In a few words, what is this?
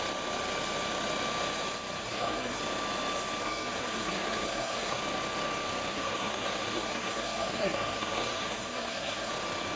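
helicopter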